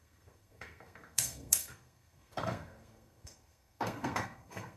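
A frying pan and gas cooker being handled: two sharp clicks about one and a half seconds in, a rustle, then knocking and scraping of the metal pan on the burner grate near the end.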